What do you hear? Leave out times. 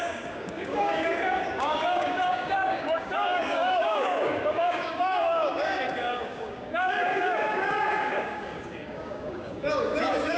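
Many voices shouting at once in a large gym: spectators and coaches yelling encouragement over each other during a wrestling bout, loud throughout.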